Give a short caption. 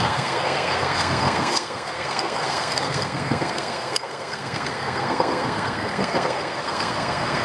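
Wind buffeting the microphone over choppy open water, with small waves lapping against the kayak's hull.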